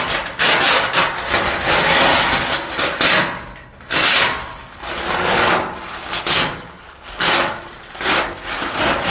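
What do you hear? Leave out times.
Empty steel barrels being banged, scraped and rolled, a fast run of ringing metal hits and scrapes with a lot of reverberation.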